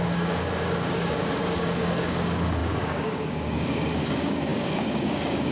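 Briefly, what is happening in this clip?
Diesel freight locomotive passing close by.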